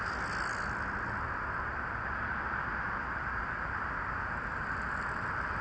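Steady outdoor ambient noise, an even hiss with no distinct events.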